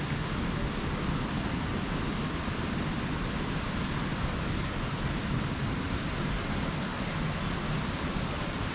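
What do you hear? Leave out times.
Steady outdoor city ambience: an even, low-pitched hum of distant traffic and urban machinery.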